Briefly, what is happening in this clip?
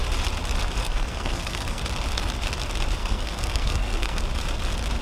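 Heavy rain pattering on the windshield and roof of a moving 2010 Toyota Camry, over a steady low rumble of tyres on the wet highway.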